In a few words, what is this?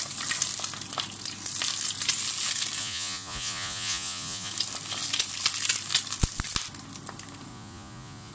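frying eggs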